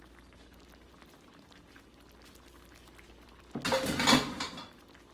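Marsala cream sauce simmering gently in a skillet around chicken breasts, then a brief loud clatter about three and a half seconds in.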